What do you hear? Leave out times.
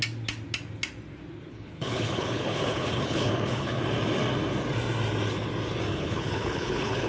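Sharp metal taps and clicks from hand tools working a car radiator's steel mounting bracket, over a low rumble.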